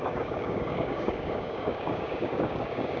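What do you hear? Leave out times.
Onewheel electric board rolling fast downhill on pavement: steady wind rushing over the handheld phone's microphone mixed with the board's hub-motor hum and tyre noise, with a faint steady whine.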